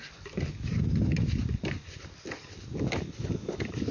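Footsteps on the wooden planks of a lakeside boardwalk, dull low thuds in two spells.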